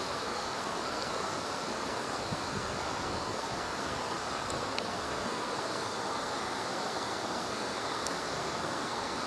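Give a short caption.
Wind blowing through the leafy crowns of trees: a steady rustling rush of leaves, with no marked gusts.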